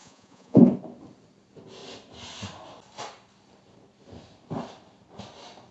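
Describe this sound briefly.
Handling of self-adhesive flexible plastic quarter round: short, scattered bursts of rustling and rubbing as the backing is peeled back and the trim is pressed down by hand.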